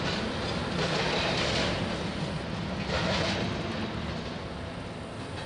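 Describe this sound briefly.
Freight train tank cars and boxcars rolling past on the rails, their wheels clacking over the rail joints.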